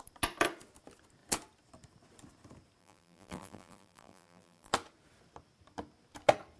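Scattered clicks and knocks of a laptop LCD panel and its metal mounting rods being handled and worked loose from the lid, then a short run of denser clattering near the end.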